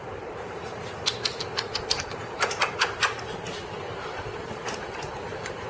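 Chihuahua puppy claws clicking on a tile floor as the puppies scamper: a quick run of about a dozen sharp taps over about two seconds, then a few scattered taps near the end, over a steady low hum.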